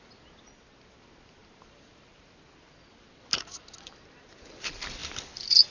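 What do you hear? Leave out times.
A bottom-fishing rod being cast.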